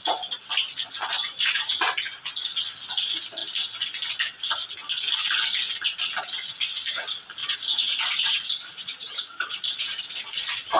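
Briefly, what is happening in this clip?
Boiled chicken being torn and shredded by hand: irregular wet tearing and squelching, with occasional sharp clicks.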